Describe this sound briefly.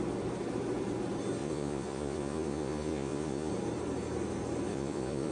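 Steady low hum with hiss, unchanging throughout.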